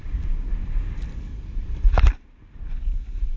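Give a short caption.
Wind buffeting a body-mounted action camera's microphone during a fast slide downhill on snow, with a steady low rumble and the hiss of snow.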